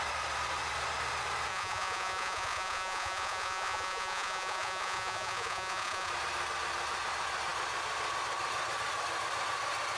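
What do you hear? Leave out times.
Yamaha Stratoliner's 1854 cc air-cooled V-twin being started. A few clicks from the key and switches come first.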